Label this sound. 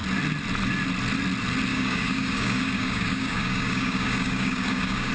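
drag car engine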